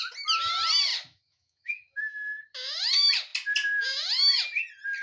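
Indian ringneck parakeet calling: a run of short whistly calls that glide up and down in pitch, with a brief pause about a second in.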